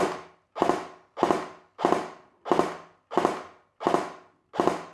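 Ares/Star SA80 airsoft electric gun firing single shots, eight in a row at about one and a half a second, each sudden with a short fading tail. Run on a LiPo battery, the motor's torque tends to make it fire a double shot on one trigger pull.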